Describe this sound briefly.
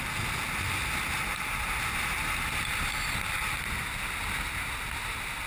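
Wind rush and tyre noise from a car driving fast on a dirt road, picked up by a camera held outside the open window.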